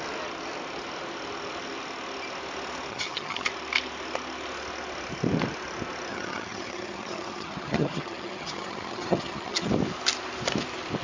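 Bicycle riding along a paved promenade, a steady rushing noise of the ride. Light clicks come near the middle, then several short low thumps in the second half.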